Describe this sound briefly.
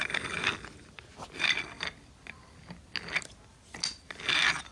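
Handling noise from small toy train engines and wooden railway track: a few short scrapes and rustles.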